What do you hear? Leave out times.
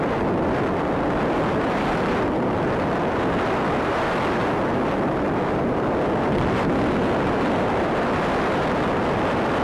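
Loud, steady wind noise on a small camera's microphone as the skier carrying it runs downhill.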